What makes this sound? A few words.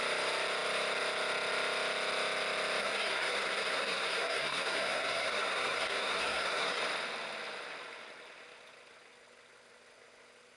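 model engine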